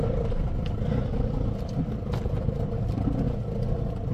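Small boat's outboard motor idling steadily, a low rumble with a constant hum, with a few light taps on top.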